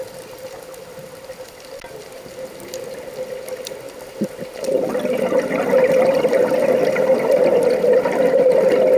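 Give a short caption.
A scuba diver's regulator recorded underwater.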